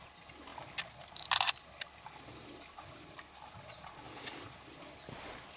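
Handling noise from a handheld camera: a few sharp clicks and a short crackle about one to two seconds in, over a quiet outdoor background with a few faint high chirps.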